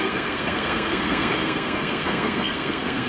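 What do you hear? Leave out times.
A long freight train of container wagons rolling steadily past.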